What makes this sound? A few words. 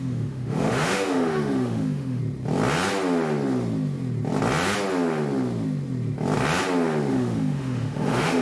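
motorcycle engine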